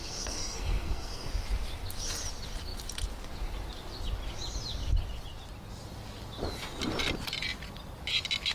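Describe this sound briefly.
Nitrile-gloved hands handling sticky goo and a plastic toy RC car.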